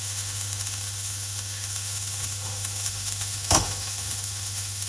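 Egg and tortilla frying in a nonstick pan, a steady sizzle over a low hum, with a sharp knock about three and a half seconds in. The sizzle cuts off abruptly just before the end.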